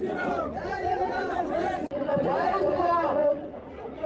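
A crowd of many voices chanting together in a repeated phrase. It breaks off for an instant about halfway through and then goes on.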